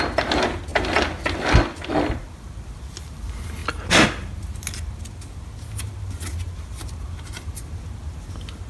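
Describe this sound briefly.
Clicks, knocks and short metal rattles of a three-jaw lathe chuck being unscrewed from the Logan 10" lathe's threaded spindle nose and lifted off.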